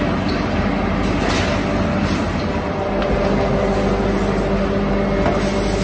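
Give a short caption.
Steady hum of bakery machinery running in a commercial kitchen, with a few sharp knocks and clatters of trays and utensils.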